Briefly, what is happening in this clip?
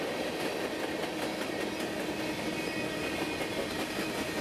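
Freight train of covered hopper cars rolling past, steel wheels running on the rails in a steady, continuous rumble with a steady droning tone.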